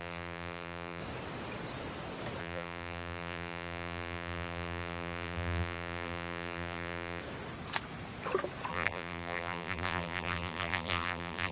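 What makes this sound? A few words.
water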